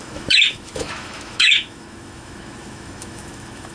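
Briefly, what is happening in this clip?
Pet budgerigars (budgies) chirping: about a dozen short, sharp calls, often in twos and threes.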